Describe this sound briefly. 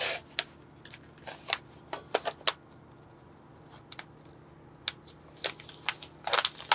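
Kraft paper tea pouch crinkling and rustling in three bursts of crisp crackles with pauses between, as it is opened and tea bags are taken out.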